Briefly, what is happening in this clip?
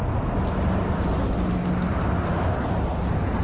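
Meltwater from melting snow and ice streaming off a building's roof edge and splashing onto a wet sidewalk.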